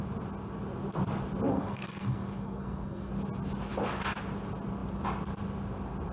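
A few light computer mouse clicks, spaced irregularly with a quick pair about five seconds in, over a faint low steady hum.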